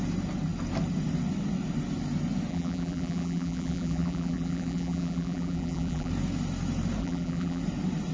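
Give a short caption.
Diesel engine of a JCB 3DX backhoe loader running steadily while its backhoe arm digs soil, its low drone swelling now and then.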